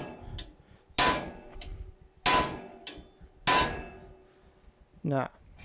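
Claw hammer striking the head of a square-neck carriage bolt, trying to drive it into a drilled hole in a steel trailer rack tube. There are four hard metallic blows about a second and a quarter apart, each ringing briefly, and a lighter tap follows each of the first three. The bolt will not go in and is only marking the steel, because the hole is too small.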